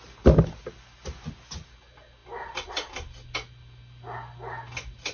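A dog barking in short bursts, with one loud thump about half a second in. A steady low hum comes in about halfway through.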